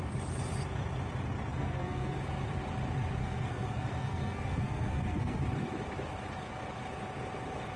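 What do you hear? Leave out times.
Freightliner Columbia's Detroit Series 60 six-cylinder diesel running steadily under the load of the Hiab knuckleboom crane's hydraulics as the boom unfolds.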